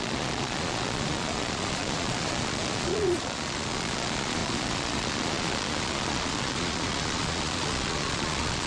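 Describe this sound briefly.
Steady rush of water running down the slides and their outlet channels into a splash pool.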